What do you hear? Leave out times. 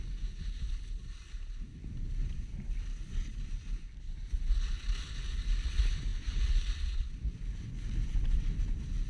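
Wind buffeting the microphone of a skier's action camera on a downhill run.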